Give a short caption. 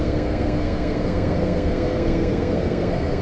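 Inside a LiAZ-5292.65 city bus under way: the engine and drivetrain run with a steady whine that slowly shifts in pitch over a low road rumble.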